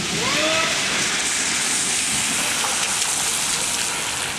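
Pontiac Grand Prix GTP doing a donut on wet pavement: a steady hiss of spinning tyres throwing water, with its supercharged 3.8-litre V6 running underneath.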